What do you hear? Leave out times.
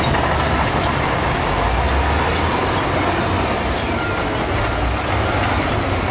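Heavy diesel earthmoving machinery running steadily: a low engine rumble with a broad mechanical clatter and a few scattered metallic clanks.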